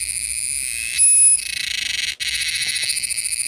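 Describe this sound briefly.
An insect, which the filmer takes for a cicada, calling with a steady high buzz.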